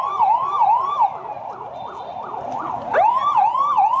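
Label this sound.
siren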